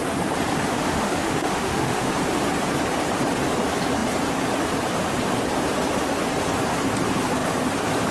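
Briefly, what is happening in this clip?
Steady, even rush of running water, like a stream flowing over rocks.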